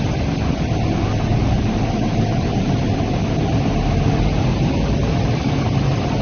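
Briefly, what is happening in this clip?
Steady low noise of electric trains at a station platform, with a constant hiss over it.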